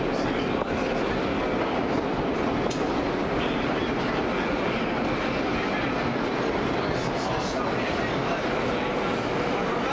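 Vintage New York City subway car running in service, heard from inside the car: a loud, steady rumble of wheels and car body, with a few clicks from the rail joints.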